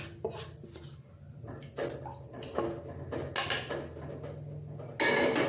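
A wok and spatula knock and scrape against an enamel saucepan as spiced liquid is scraped from the wok into the pot. There is a sharp hit at the start and a louder clatter near the end, over a low steady hum.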